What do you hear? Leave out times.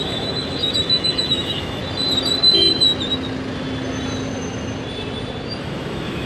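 Dense road traffic of cars and motorbikes creeping in a jam.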